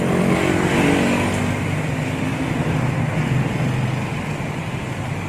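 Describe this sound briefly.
Road traffic passing.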